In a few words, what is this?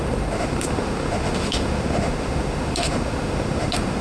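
spoon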